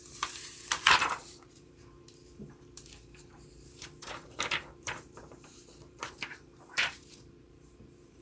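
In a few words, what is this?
plastic film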